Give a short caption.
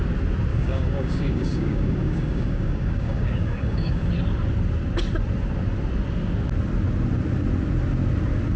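Steady low rumble of city road traffic.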